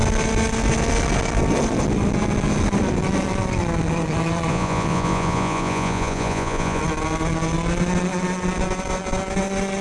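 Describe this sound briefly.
Racing kart engine heard from the driver's seat at speed.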